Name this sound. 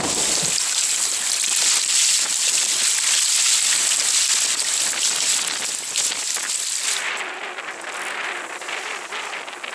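water splashing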